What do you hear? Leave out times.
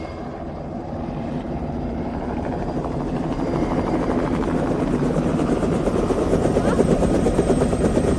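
Light turbine helicopter coming in to land.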